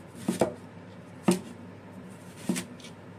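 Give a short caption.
Cleaver chopping eggplant into cubes on a round wooden chopping board: about six sharp knocks of the blade through the flesh onto the wood. They are unevenly spaced.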